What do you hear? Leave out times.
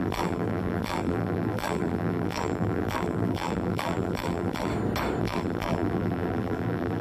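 Hand hammer striking a red-hot 7-inch common nail on a steel anvil, flattening it into a letter-opener blade.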